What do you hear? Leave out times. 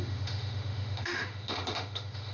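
Steel spatula scraping and clinking against a steel kadhai while cooked rice is folded into stir-fried vegetables.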